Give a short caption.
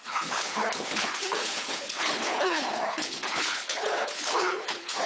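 Labrador retrievers whining in excitement, several short sliding cries, over the rustle and scrape of a large cardboard box being shoved and pawed.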